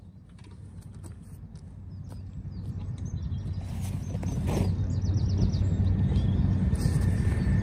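Wind rumbling on the microphone, growing steadily louder, with footsteps crunching on a gravel path and a few faint bird chirps.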